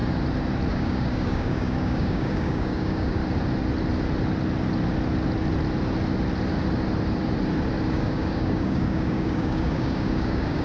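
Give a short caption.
BMW R1250GSA motorcycle riding at a steady cruising speed, its boxer-twin engine droning evenly under heavy wind rumble on a camera mounted on the front of the bike.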